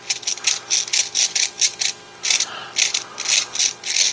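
Small plastic RC crawler axle parts being worked together by hand: a quick, uneven run of short scratchy rubs and clicks, with a brief pause near the middle.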